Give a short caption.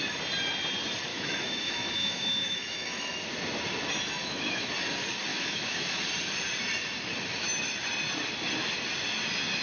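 A freight train's cars rolling past at steady speed, their wheels squealing against the rails in several high, steady tones over the rumble of wheels on track.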